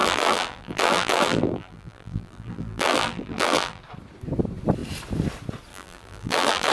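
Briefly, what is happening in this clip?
Handgun shots fired in quick pairs (double-taps) at targets during an IPSC practical shooting stage: about ten loud shots in five pairs.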